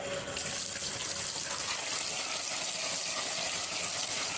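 Tap water turned on and gushing steadily out of a newly installed threaded bathtub spout into the tub. The water comes on suddenly at the start and runs at full flow to test the new spout for leaks.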